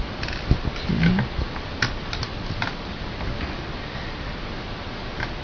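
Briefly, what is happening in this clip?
Small screwdriver turning a screw out of a laptop LCD panel's metal side bracket.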